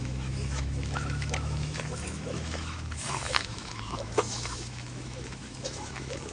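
A dog's low growl, held steadily and fading in the second half, with two sharp clicks near the middle.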